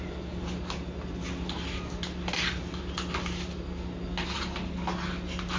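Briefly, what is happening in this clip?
Scattered light clinks and taps of a utensil against a metal baking tray and dishes.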